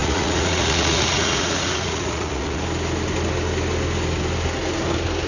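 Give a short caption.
Ferguson tractor engine running steadily, driving a PTO-powered Bearcat wood chipper.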